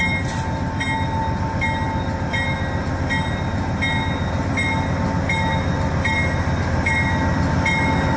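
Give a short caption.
Amtrak GE Genesis diesel locomotive and its Amtrak Cascades train arriving alongside.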